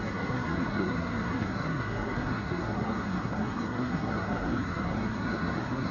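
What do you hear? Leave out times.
Bixler RC model plane's electric pusher motor and propeller, heard from the onboard camera: a steady whine that wavers slightly in pitch over a loud rush of airflow.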